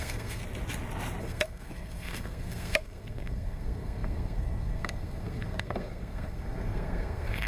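A deer walking and feeding in dry leaves and brush: scattered crunches and sharp twig snaps, with a louder rustle near the end, over a steady low rumble.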